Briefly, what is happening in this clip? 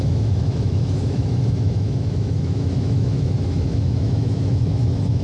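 Jet airliner cabin noise in flight: a steady, loud low rumble of engines and rushing air, with a steady hum running through it.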